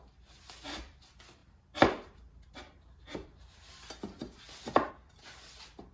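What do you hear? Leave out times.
Hand tools and lumber being handled on a wooden 2x4 frame: scattered knocks and clicks.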